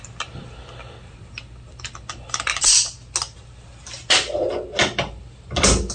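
Icon split beam torque wrench being pulled on a torque tester set at 50 foot-pounds: one loud, sharp click about two and a half seconds in as the wrench releases, then several lighter metal clicks and a dull knock as the wrench and socket are handled.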